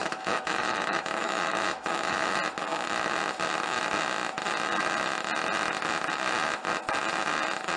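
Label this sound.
welder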